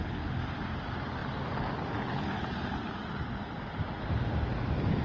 Soundscapes > Urban
cars driving past in rain
car, engine, vehicle